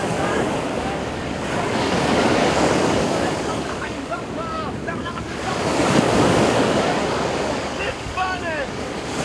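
Ocean surf breaking on a beach, swelling loudly twice, with wind buffeting the microphone.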